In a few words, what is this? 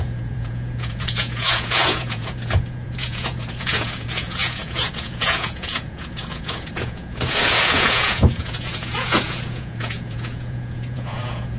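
foil wrapper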